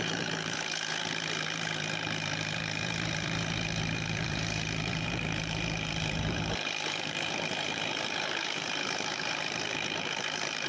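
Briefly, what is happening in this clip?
1948 Minneapolis-Moline G tractor's four-cylinder engine running steadily under load while pulling a weight-transfer sled.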